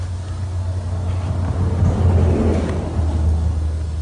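A flexible plastic spreader dragged slowly across wet silicone glue on a leather seat cushion, a soft smearing scrape that swells around the middle, over a steady low hum.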